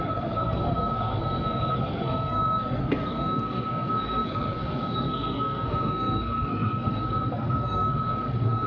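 Motorcycle engine running steadily with road and wind noise while riding in traffic, under a steady high-pitched whine.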